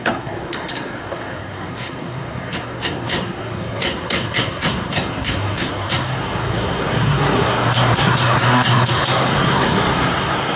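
Hammer tapping metal on a Singer sewing machine's iron treadle stand. A few scattered taps come first, then a quick run of about eight strikes, and about six more a few seconds later.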